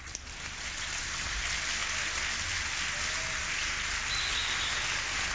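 Audience applause at the end of a free-jazz performance. Scattered claps swell within about a second into dense, steady clapping, as the last drum hit rings out at the start.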